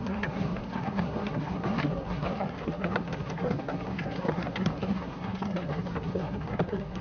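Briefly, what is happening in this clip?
Rotating-drum bait chopper driven by a hydraulic motor, grinding frozen bait: a dense, continuous clatter of crunching over a steady mechanical drone.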